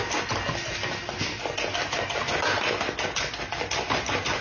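Fork beating eggs in a clear plastic tub: rapid, even clicking of the fork tines against the container's sides and bottom.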